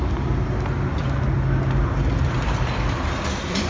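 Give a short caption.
A motor vehicle's engine running with a steady low rumble and hum.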